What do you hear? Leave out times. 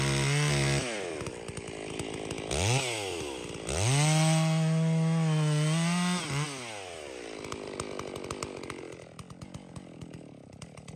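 Gasoline chainsaw running through a cut in a tree being felled.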